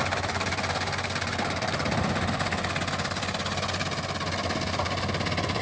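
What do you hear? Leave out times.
Eicher tractor's diesel engine running steadily under load, driving a PTO-powered banana stem cutter that shreds banana plants into chips. The result is a dense, steady mechanical clatter over the engine's low hum.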